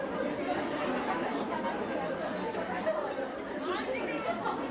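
Steady background chatter of many people talking at once in a busy café, with no single voice standing out.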